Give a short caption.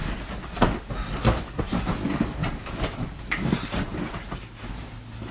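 Bedclothes rustling with soft knocks and thumps as a person moves about in bed.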